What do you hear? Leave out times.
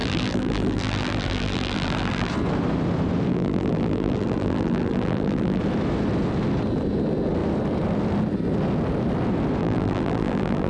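Sport motorcycle engine running hard at highway speed, its note shifting slightly, under heavy wind rush on the microphone that swells in several surges.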